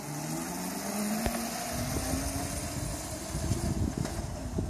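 Electric motor of a children's mini scooter whining and rising in pitch as it pulls away, then low rumbling wind on the microphone.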